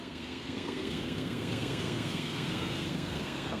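City bus driving past close by: a low engine hum over steady road traffic noise that swells through the middle and eases near the end.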